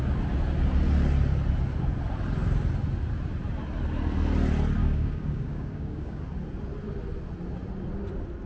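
Street traffic: cars and motorbikes driving past, with a vehicle passing close about four and a half seconds in, then a quieter road hum.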